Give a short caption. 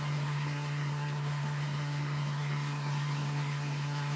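Circular sawmill running under load as its large blade saws through a poplar log: a loud, steady hum from the mill and its drive.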